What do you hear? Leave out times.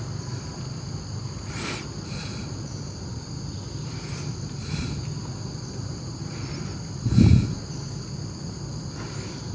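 Steady chorus of insects, a constant high trilling, with a few faint scattered clicks and one louder low thump late on.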